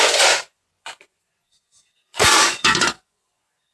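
Nerf N-Strike Longshot CS-6 spring blaster firing a foam dart point-blank into an empty aluminium seltzer can: a loud sudden crack with a short metallic ring, followed about half a second later by a second knock.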